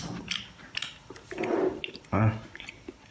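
A metal spoon and chopsticks clicking a few times against a ceramic soup bowl, then chewing of a mouthful of fish.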